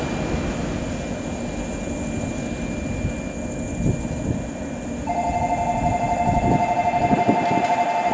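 115 series electric multiple unit pulling slowly into a station platform: a low rumble with irregular wheel thumps. About halfway through, a steady two-note tone sounds for nearly four seconds.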